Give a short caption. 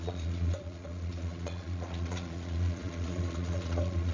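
Rice frying in oil in a black wok, sizzling, while a spatula stirs and scrapes it against the pan with scattered clicks and knocks. A steady low hum runs underneath.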